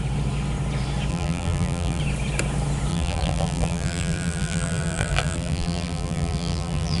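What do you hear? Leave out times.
Scattered short, high chirping bird calls over a steady low hum, with a few faint clicks.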